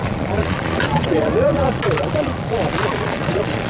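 Several people talking near the camera, voices overlapping, over a steady outdoor rumble, with a few sharp clicks.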